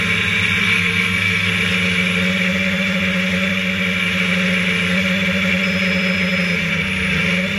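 Electric motors and propellers of a radio-controlled multicopter droning steadily, heard from on board; the pitch shifts slightly about seven seconds in.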